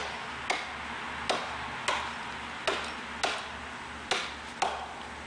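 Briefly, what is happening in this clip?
Two axes chopping a felling notch into a standing tree.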